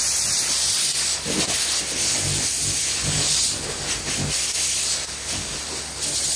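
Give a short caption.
Pressure washer lance blasting water onto stone paving slabs: a loud steady hiss that swells and eases as the jet moves, over the low steady hum of the pressure washer's machine.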